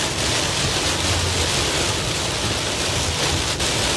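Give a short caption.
Heavy rain drumming on a pickup truck's windshield and body, heard from inside the cab over the low steady drone of the truck driving.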